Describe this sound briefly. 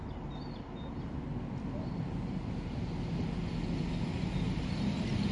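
Northern Ireland Railways Class 4000 diesel multiple unit pulling into the platform.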